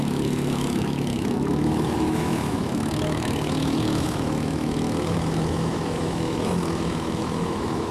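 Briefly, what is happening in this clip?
A 6.5 hp clone engine, a single-cylinder four-stroke, running hard on a mini power boat, its pitch rising and falling as the throttle changes, over a hiss of water and spray.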